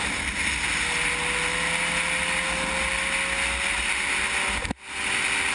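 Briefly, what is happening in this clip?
Heavy wind rush on a motorcycle-mounted camera at road speed, with the engine note of a 2008 Honda CBR600RR's inline-four cruising underneath, its pitch rising and falling slowly.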